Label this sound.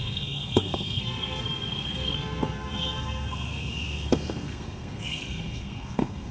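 tennis racket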